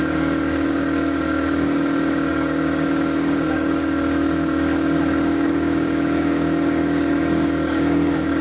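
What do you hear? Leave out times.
A passenger boat's engine running at a steady speed: an even drone that holds unchanged throughout.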